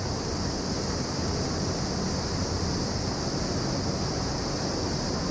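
Waterfall pouring into a rock pool inside a cave: a loud, steady rush of falling water.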